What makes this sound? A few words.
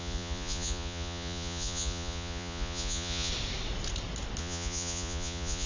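computer keyboard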